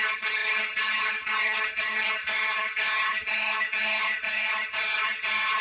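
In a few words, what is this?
fire alarm horn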